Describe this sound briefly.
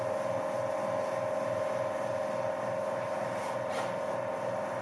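A steady machine hum with an even low pulse running throughout. A few short knocks sound over it.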